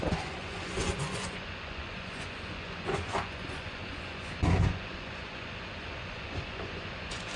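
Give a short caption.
A cardboard box being opened by hand and its contents lifted out: scattered knocks, scrapes and rustles of cardboard.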